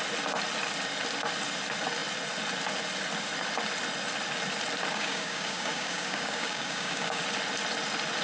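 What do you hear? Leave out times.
Curry sauce simmering in a frying pan as it is stirred with a wooden spatula: a faint bubbling hiss with scattered light clicks and pops.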